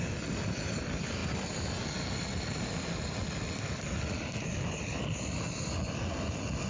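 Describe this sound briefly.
Handheld gas torch with a brass nozzle burning steadily, a constant rushing noise heaviest in the low end, as its flame is played over a carcass to singe off the fur.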